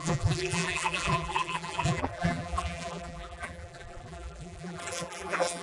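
Liquid dripping and sloshing with scattered light clicks and knocks, one sharp click about two seconds in.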